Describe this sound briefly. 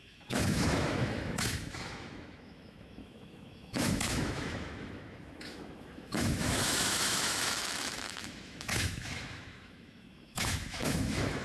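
7-inch canister firework shells launching and bursting overhead.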